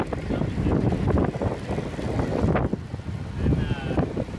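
Wind buffeting the microphone of a camera carried on a moving bicycle: an uneven, gusting rumble with sharp swells, with faint voices near the end.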